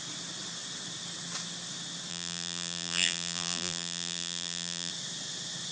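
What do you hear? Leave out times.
Steady high-pitched drone of insects.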